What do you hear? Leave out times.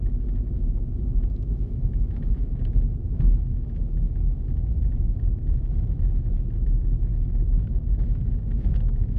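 Car driving on a snow-covered road, heard from inside the cabin: a steady low rumble of engine and tyres.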